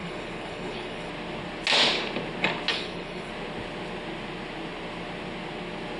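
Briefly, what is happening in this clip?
Metal pump parts (the removed head and bolts) set down on a steel workbench.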